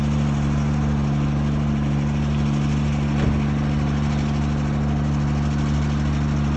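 Steady low hum of an engine running at constant speed, with no change in pitch or level.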